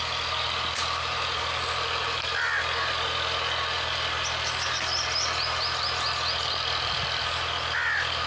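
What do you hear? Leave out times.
Crows cawing.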